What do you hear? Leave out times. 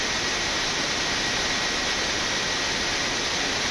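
Steady rushing cockpit noise of a Boeing 787 in the climb after take-off, mostly air streaming over the flight deck, with a faint steady high whine.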